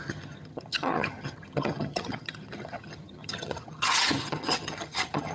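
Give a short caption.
Close-miked eating: slurping and chewing soto ayam noodles and broth, with a plastic spoon clicking against a small bowl, in scattered bursts.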